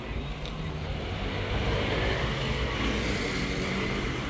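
City street traffic, with a motor vehicle passing close by; the noise swells about two seconds in and stays up.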